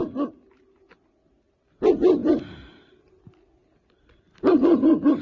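A dog barking in three quick runs of barks, about two and a half seconds apart, at an unseen animal calling in the hills.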